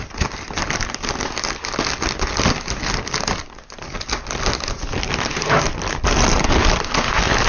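A parcel being cut open with scissors and its packaging crinkled and torn: a continuous run of rustles and crackles, loudest about six and a half seconds in.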